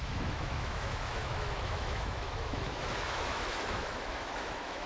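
Strong wind buffeting the microphone over a steady rush of river water, easing a little near the end.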